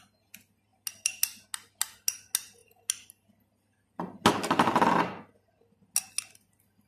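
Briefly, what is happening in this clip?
Metal spoon clinking and tapping against a small glass bowl as ginger-garlic paste is scraped out onto a steel platter, in many quick separate clicks.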